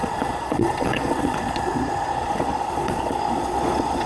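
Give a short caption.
Underwater scuba recording.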